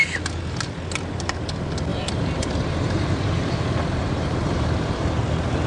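Small propeller aircraft engines running at taxi, a steady low drone that slowly grows louder. A few scattered handclaps in the first few seconds.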